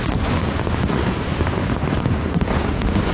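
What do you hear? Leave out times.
Distant fireworks display: a continuous, dense run of booms and crackling bursts overlapping one another without a pause, the low rumble of the bangs strongest.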